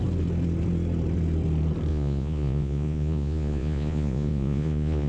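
The mini Jeep's 125cc four-stroke single-cylinder engine runs steadily under load at an even pitch as it climbs in low gear on a dirt trail.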